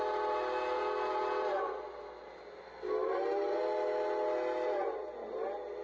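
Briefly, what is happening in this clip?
O gauge model steam locomotive's sound system blowing its multi-chime steam whistle in four long blasts.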